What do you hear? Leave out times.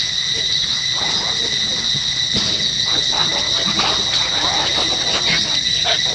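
Steady high-pitched insect drone, with short scattered squeaks and calls from the macaques as they tussle over the baby.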